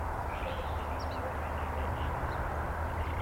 St, Point Reyes Station, CA, USA - frogsong pt. reyes station
recording taken on a walking path by the town, near a pond that houses some wildlife. cars on the shoreline highway can be heard in the distance, along with a high-pitched ringing sound I could not identify.